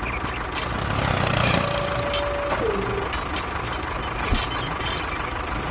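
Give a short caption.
Steady truck-like engine noise with scattered clicks.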